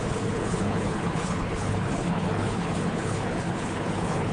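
A chalkboard duster rubbing across a chalkboard in repeated wiping strokes, erasing chalk writing, over a steady low hum.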